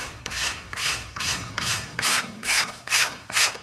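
Steel cabinet scraper drawn in short, even strokes across a carved flamed-maple violin plate, about ten rasping scrapes in four seconds. This is the smoothing of the plate's arching after the small finger planes, taking off the ridges the planes left.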